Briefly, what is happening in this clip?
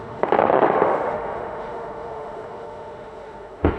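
Aerial firework shells bursting.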